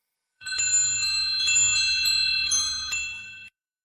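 Chimes struck about a dozen times in quick succession over some three seconds, several high tones ringing together and fading out. It is a cue sound marking the learner's turn to answer.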